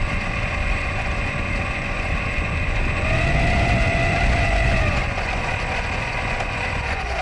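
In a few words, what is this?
electric motor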